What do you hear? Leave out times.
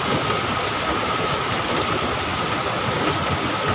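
Steady rain falling: an even hiss that holds level throughout, with a faint steady high tone running beneath it.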